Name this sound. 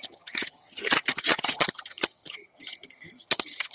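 foil wrapper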